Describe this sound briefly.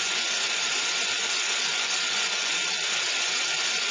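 Pneumatic conveying line running in dilute (suspension-flow) phase: a blower drives fast air carrying granular material through the transport pipe, making a steady, even rushing hiss.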